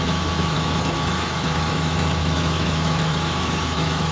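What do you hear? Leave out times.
Engine of a bangka outrigger boat running steadily under way, a constant low drone with water rushing past the hull and outrigger floats.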